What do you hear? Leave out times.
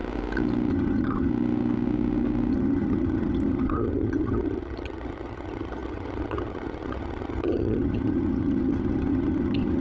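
A steady low hum runs under most of it and drops out briefly a few times. Over it come scattered sharp clicks and crunches from eating out of a clay pot with a spoon.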